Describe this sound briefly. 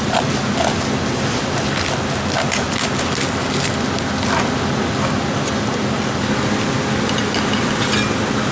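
Large kitchen knife slicing through toasted-bread egg sandwiches on a wooden cutting board: scattered crunches and crackles of the toasted crust and light taps of the blade, over a steady low hum.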